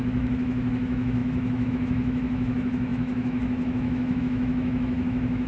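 Steady low machine hum with one constant tone under a faint hiss, unchanging throughout.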